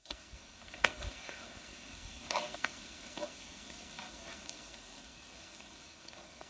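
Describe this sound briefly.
Metal spoon stirring chunks of pork in a steel stock pot, scraping and clicking against the pot, over the sizzle of the simmering stew.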